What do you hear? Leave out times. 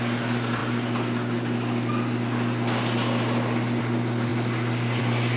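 Electric garage door opener raising a sectional garage door, its motor humming steadily under a clattering rattle of the door moving up the tracks.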